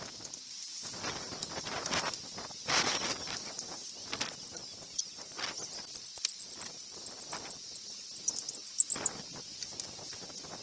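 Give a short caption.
Wooden coffee table frame being handled on a workbench: scattered light knocks and clicks of wood and hands.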